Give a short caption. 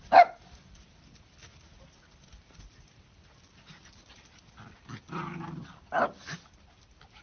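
Small dogs barking and yipping.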